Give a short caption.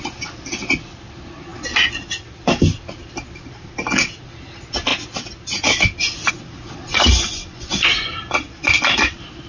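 3D-printed plastic terrain tiles being handled and fitted together: scattered light clicks and knocks as pieces meet, with a couple of louder knocks, and short stretches of rubbing as tiles slide over the felt mat.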